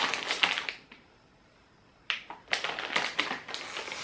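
Plastic crisp packet crinkling and crackling as it is pulled open and handled, in two spells about a second apart.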